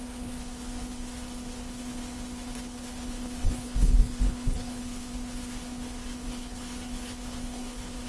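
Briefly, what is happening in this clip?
A steady low hum.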